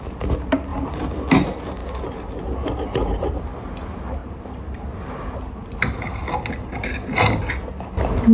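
Metal fork clicking and scraping on a ceramic plate while puff pastry is eaten, with soft chewing between. Near the end comes a short hummed "mmm" that rises and then falls in pitch, the loudest sound.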